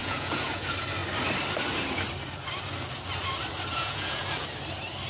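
Electric motor and gearbox of a radio-controlled dump truck whining as it drives loaded, the pitch rising and falling with the throttle, with a sharp click about one and a half seconds in.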